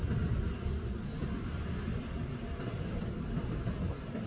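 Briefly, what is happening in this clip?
Jet noise from a four-engined Boeing 747 freighter rolling along the runway: a steady, low-pitched noise without breaks.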